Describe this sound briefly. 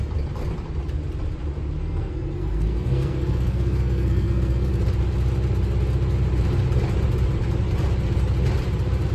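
Cabin sound of an Alexander Dennis Enviro400H MMC hybrid double-decker bus under way: a loud, steady low drone from the drivetrain.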